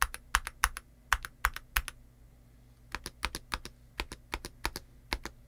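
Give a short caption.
Typing on a stock Akko MOD007B HE PC keyboard: polycarbonate case, Cream Yellow magnetic Hall-effect switches and dye-sub PBT OEM-profile keycaps.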